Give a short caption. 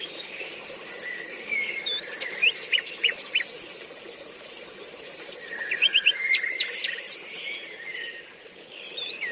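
Several woodland songbirds singing in early spring.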